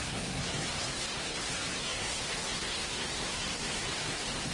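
Steady rain falling, an even hiss with a few faint sharper drops standing out.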